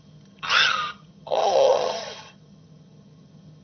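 WALL-E U-Command toy robot playing two short voice sounds from its speaker: a high chirp that rises and falls, then a longer, breathy call. A steady low hum runs under both.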